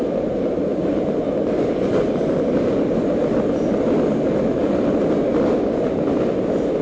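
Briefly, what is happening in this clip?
Moscow metro train running through a tunnel, heard from inside the car as a loud, steady rumble of wheels and motors.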